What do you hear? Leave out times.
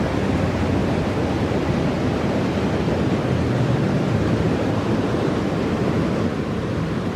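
Rushing mountain creek.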